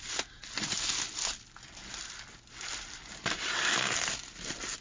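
Bubble-wrap packaging crinkling and crackling as it is cut open and pulled apart, with a louder rustle about four seconds in.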